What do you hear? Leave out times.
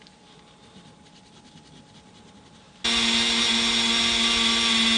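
Handheld rotary tool running steadily with a high whine, grinding hardened modelling filler on a tiny diecast bumper.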